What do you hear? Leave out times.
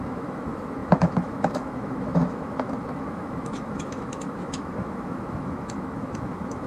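Small metallic clicks and scrapes of a 30 bore (7.62×25 mm Tokarev) TT pistol's steel parts being handled and fitted together: the recoil spring and guide, the slide and the frame.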